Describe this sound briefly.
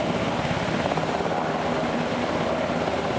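Two UH-60J Black Hawk helicopters hovering low, their rotors and turbine engines running steadily.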